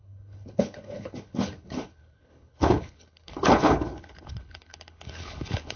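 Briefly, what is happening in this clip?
Hard plastic Land Rover airbox being handled and its intake snorkel worked off: scattered plastic knocks and clicks.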